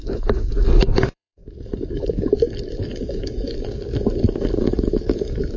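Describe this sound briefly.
Underwater sound picked up through a camera housing.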